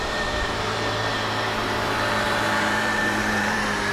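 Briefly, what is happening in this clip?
Street traffic noise under a steady low hum, with a motor scooter riding past on the road.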